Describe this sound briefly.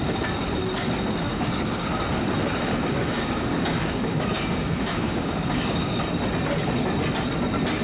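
A train of heritage passenger coaches running past with a steady rumble and repeated wheel clicks over rail joints.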